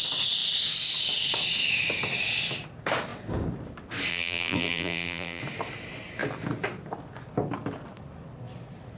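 A crashing-wave whoosh: a loud rushing hiss lasting about three seconds, then a second, shorter one about three and a half seconds in. Light taps and rustles of the paper props being moved on the tabletop come between and after.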